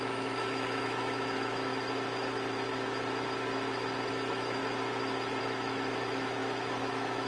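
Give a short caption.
Metal lathe running under power with a steady gear whine while the tool bit takes a turning cut on a small bar.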